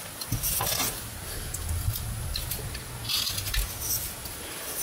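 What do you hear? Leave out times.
Mora 122 carving knife slicing short cuts into a basswood block: irregular scrapes and snicks.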